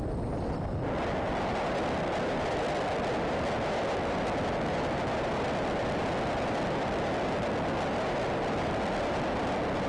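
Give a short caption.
Wind rushing hard over the microphone of a motorcycle moving at road speed, with no distinct engine note standing out.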